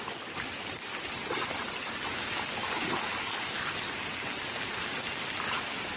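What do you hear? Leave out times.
Steady rain falling, with scattered footsteps on wet, muddy ground.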